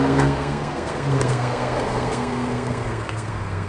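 Lamborghini Gallardo's V10 engine idling steadily, with a couple of short clicks about half a second and one and a half seconds in.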